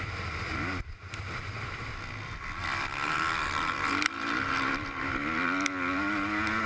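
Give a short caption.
Motocross bike engine heard close up from on board while racing, its pitch rising and falling again and again as the rider opens and rolls off the throttle through the gears, with brief sharp cuts in power several times.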